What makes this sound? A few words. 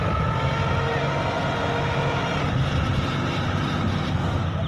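tractor engine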